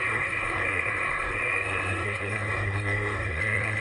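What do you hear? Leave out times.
Porsche 944 race car's four-cylinder engine running hard at racing speed, heard inside its stripped cabin, its note repeatedly rising and falling with acceleration, shifts and braking.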